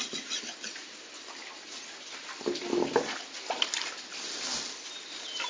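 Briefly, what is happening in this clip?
Washing up in a shallow stream: water splashing and sloshing around hands, a metal pan and a knife, with many small clinks and scrapes of metal on stone.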